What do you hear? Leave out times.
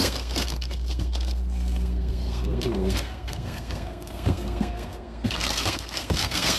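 Paper crinkling and rustling as newspaper ad-flyer wrapping is pulled off items inside a cardboard box, with the box's cardboard flaps handled.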